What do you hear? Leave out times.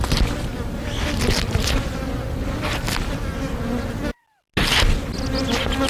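Turkey vulture feeding at a carcass close to the microphone: irregular sharp clicks and snaps of its beak pecking and tearing, with insects buzzing.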